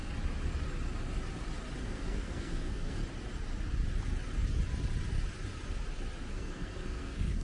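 Low, uneven rumble of outdoor noise, strongest in the bass.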